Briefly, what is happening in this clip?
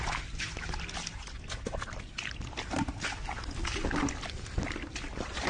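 Irregular wet squelches, splashes and clicks of hands and bare feet working through mud and shallow water among weeds, while eels and fish are grabbed and dropped into a plastic bucket.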